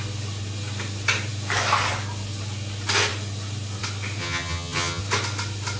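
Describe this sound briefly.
Steady low hum of running aquarium equipment.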